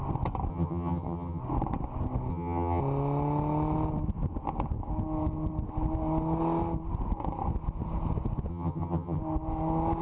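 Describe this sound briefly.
Mercedes-AMG CLA 45's turbocharged 2.0-litre four-cylinder heard at the exhaust while driving hard. The engine note climbs steadily several times over, with short breaks and drops in pitch between the pulls as it shifts gear, over steady wind and road noise.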